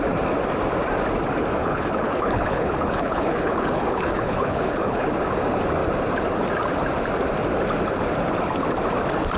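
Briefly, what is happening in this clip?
Shallow stream running steadily over stones.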